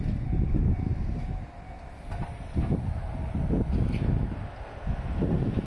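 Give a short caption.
Japanese level-crossing warning bell ringing steadily while a Keihan 700-series train approaches, with gusty wind buffeting the microphone.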